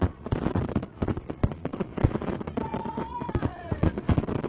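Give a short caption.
Aerial fireworks going off in a rapid barrage of bangs and crackles.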